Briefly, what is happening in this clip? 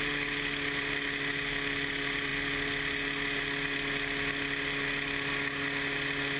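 Paramotor engine and propeller running at a steady throttle, a constant drone over a rushing noise.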